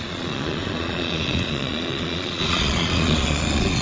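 Portable gas-canister camping stove burning with a steady hissing roar, which grows louder about two-thirds of the way in.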